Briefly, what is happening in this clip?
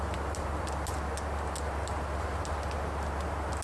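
Wood campfire crackling: sharp, irregular pops and snaps over a faint steady hiss.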